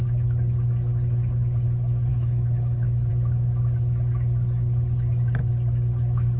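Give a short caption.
The aquarium's filter pump motor hums steadily, heard from underwater inside a 55-gallon tank. Faint scattered ticks come through the water.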